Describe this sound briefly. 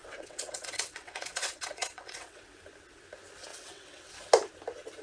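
Hands working inside a motorcycle saddlebag, fitting small screws and mounting hardware: scattered clicks, taps and rustles of the bag's material, coming in short flurries.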